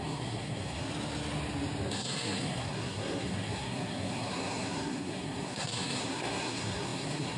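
Electric 2wd RC buggies with 17.5-turn brushless motors racing on an indoor dirt track: a steady mix of motor whine and tyre noise. Three short, louder rushes of hiss come about two seconds in, about five and a half seconds in and near the end.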